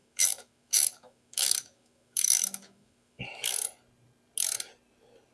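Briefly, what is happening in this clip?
A ratcheting hand tool worked in short strokes.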